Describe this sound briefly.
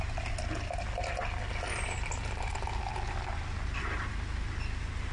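Beer poured from a glass bottle into a stemmed tulip glass, the stream splashing and fizzing with many fine crackles as a head of foam rises.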